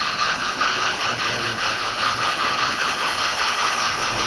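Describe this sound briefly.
Model trains running on the layout: a steady whirring rattle of small electric motors and wheels on the track.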